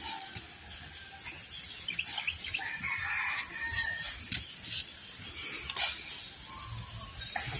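Sharp clicks and scrapes of a serrated blade working into tree bark to dig out an embedded .25 airgun pellet, the loudest click about halfway through. A bird calls in the background, and a steady high-pitched tone runs throughout.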